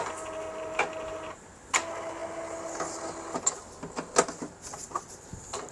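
Powered screwdriver whirring in two spells of about two seconds each, driving a screw into the plastic case of an Epson L805 printer, followed by a few light clicks and knocks of the tool and case.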